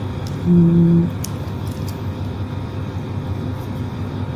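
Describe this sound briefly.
Steady low rumble of background room noise.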